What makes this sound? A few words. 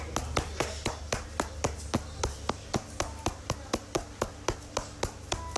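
clicking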